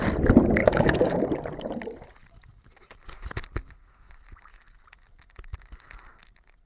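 Water bubbling and gurgling around an action camera dunked underwater, loud for about the first two seconds, then softer sloshing with small clicks as the camera rides at the surface.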